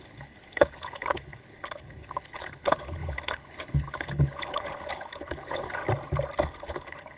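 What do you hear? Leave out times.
Double-bladed kayak paddle strokes splashing into the river and water slapping the plastic hull, heard up close at the bow.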